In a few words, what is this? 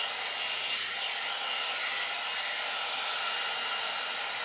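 hair dryer brush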